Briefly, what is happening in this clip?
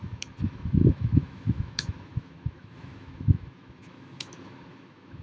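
Computer keyboard keys clicking in scattered single presses as a line of code is edited, with soft low thumps in between.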